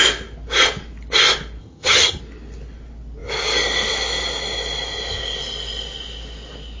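A man blowing breath out forcefully through the mouth in four short puffs, then one long exhale that slowly fades away: emptying the lungs at the end of a pranayama breath.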